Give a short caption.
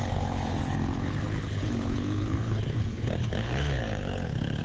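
A field of enduro dirt bikes starting together at a race start.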